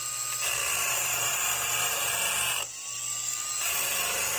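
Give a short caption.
Angle grinder with an abrasive cut-off disc cutting through a stainless steel knife blade, a steady grinding run that dips and speeds back up a few times.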